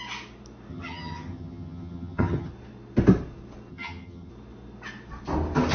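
Domestic cat meowing several times in short calls, with two heavy thuds about two and a half and three seconds in and a louder scuffling noise near the end.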